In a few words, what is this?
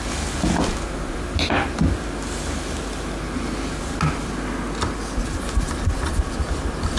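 screws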